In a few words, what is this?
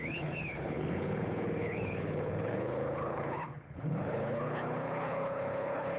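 car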